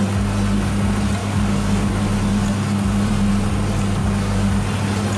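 Inboard engine of a traditional abra boat running steadily while under way, a constant low hum.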